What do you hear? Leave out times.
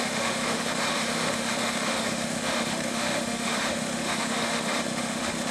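Great Wall Florid's 1.5 VVT four-cylinder engine idling, with a steady fast rattle from the gearbox side. The mechanic puts the noise down to the clutch release bearing, the clutch disc springs, or a gearbox low on oil with its pinion grinding.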